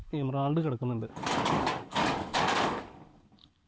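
A man's voice speaks briefly, then comes about a second and a half of rustling, scraping noise in three pulses before it goes quiet.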